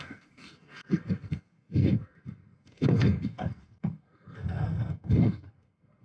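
A few short vocal sounds, grunts or mutters, between short stretches of quieter clicks and knocks.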